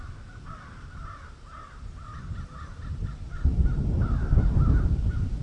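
Birds calling: a quick run of many short calls, several a second, with a low rumble joining in from about three and a half seconds in.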